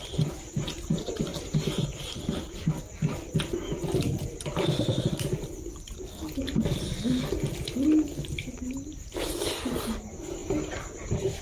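Wet chewing and lip-smacking of a person eating rice and fatty pork by hand, an irregular run of soft smacks and clicks.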